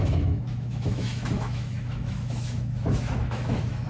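A stainless French-door refrigerator door shutting with a thump, then a lighter knock about three seconds later, over a steady low hum.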